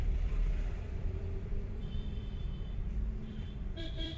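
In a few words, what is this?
traffic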